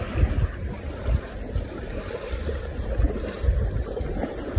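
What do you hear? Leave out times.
Small lake waves lapping on a sandy shore, a steady wash of water noise broken by irregular low rumbles of wind on the microphone.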